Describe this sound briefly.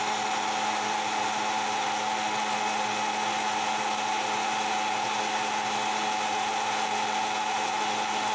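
Electric countertop blender switched on and running steadily, its motor whining evenly as it blends a thin batter of gram flour, yogurt, onion and water.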